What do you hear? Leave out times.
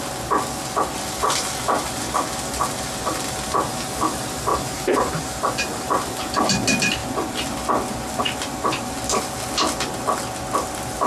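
Seafood and vegetables sizzling on an electric smokeless grill.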